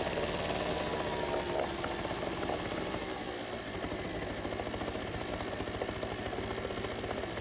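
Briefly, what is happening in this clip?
1992 Yamaha 4 hp two-stroke outboard running on a newly fitted replacement carburetor, its lower unit in a bucket of water.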